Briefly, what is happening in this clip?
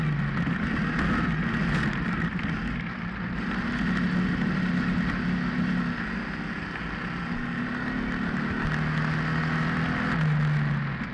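Off-road racing buggy's engine, heard close up from a camera mounted on the buggy, running hard with the revs rising and falling as the throttle and gears change over the dirt track.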